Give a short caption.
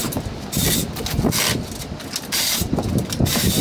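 Outdoor pruning work sped up: a dense, irregular run of clicks, knocks and short rustling hisses from ladder and branch handling, with no steady motor running.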